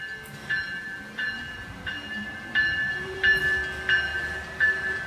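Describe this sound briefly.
Amtrak electric passenger train approaching and passing close by.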